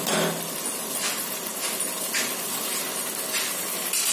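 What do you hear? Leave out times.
A spoon stirring thick tomato-onion gravy with peas and paneer in a kadai, with repeated clicks and scrapes of the spoon against the pan over a faint sizzle of the simmering masala.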